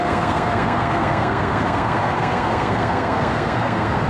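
Boeing 747-8's four GEnx turbofan engines passing low on landing approach: a loud, steady jet rumble and hiss with a faint whine.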